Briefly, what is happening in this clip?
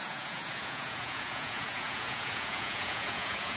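Steady rush of a large waterfall, heard from close up on the walkway behind the falling water.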